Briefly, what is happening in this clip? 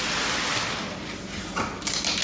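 A padded fabric carry bag rustling and rubbing as it is pulled down off a folded portacot.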